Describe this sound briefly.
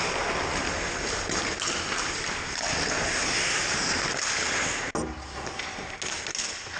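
Ice hockey play: skate blades scraping and hissing on the ice, with scattered sharp clacks of sticks and puck.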